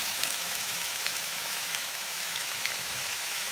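Diced carrots dropped into hot oil in a stainless steel frying pan, sizzling hard as they hit about the start, then frying with a steady crackling sizzle and small pops.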